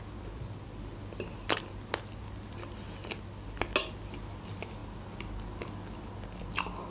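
Close-up chewing of a mouthful of soft cream cake, with a few sharp clicks of a metal fork against a plate, the loudest about three and a half seconds in.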